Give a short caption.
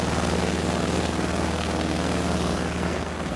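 Light propeller aircraft's engine and propeller running steadily with a low drone, heard from inside the cabin.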